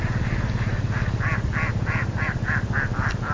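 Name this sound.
animal calls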